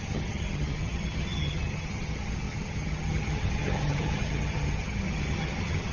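Bus engine running with a steady low rumble, over a hiss of road traffic.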